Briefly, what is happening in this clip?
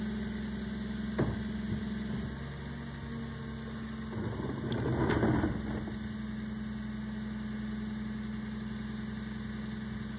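Rear-loading garbage truck's diesel engine held at raised revs to run the packer.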